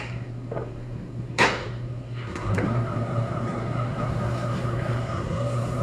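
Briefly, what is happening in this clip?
ECM Technika espresso machine.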